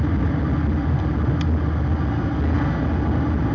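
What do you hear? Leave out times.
Car driving at speed on a paved oval track, heard through a bumper-mounted camera: a steady, loud, low rumble of engine and road noise.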